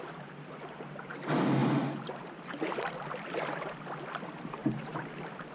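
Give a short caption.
Kayak paddling on calm water: quiet scattered drips and small splashes from the paddle.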